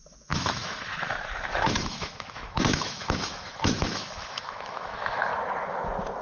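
A volley of about seven shotgun shots from several hunters firing at doves overhead. The shots fall between about half a second and three and a half seconds in, some pairs nearly on top of each other, each followed by a short rolling echo.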